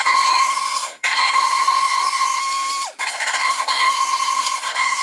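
Handheld stick blender running in a pot of liquid soap mixture, a steady high whine that is switched off and straight back on three times, its pitch sliding down each time it stops.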